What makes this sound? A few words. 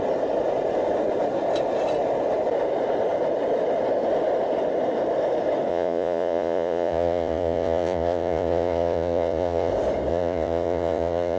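camp stove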